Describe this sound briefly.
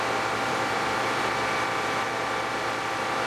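Circular sawmill running steadily, its power unit and big blade turning without cutting, a steady hum made up of many tones.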